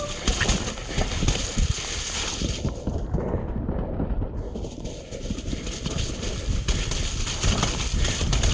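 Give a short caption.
Commencal Clash mountain bike riding fast down a wet, muddy forest trail: tyres rolling and hissing over soaked ground and the bike rattling and knocking over roots, under heavy wind buffeting on the camera microphone.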